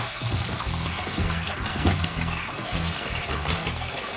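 Water spraying steadily onto an air conditioner's indoor coil and running off, rinsing the dish-soap solution out of the fins.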